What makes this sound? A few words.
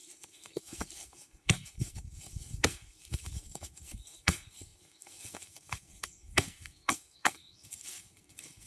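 wood chopping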